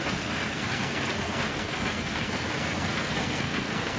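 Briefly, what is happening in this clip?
Ilyushin Il-14's Shvetsov ASh-82T radial piston engine running steadily at a constant speed on a ground run-up, propeller turning.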